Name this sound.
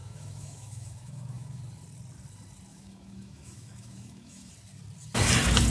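room tone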